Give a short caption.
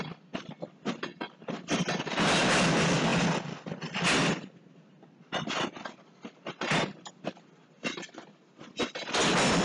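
Covered hopper cars of a freight train rolling past at close range: an irregular run of sharp clanks and bangs from the wheels and running gear.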